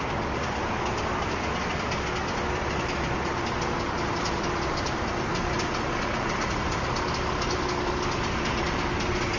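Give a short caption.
Steady city street ambience: a continuous rumble of distant traffic with a steady droning hum under it, and faint footsteps of someone walking on paving.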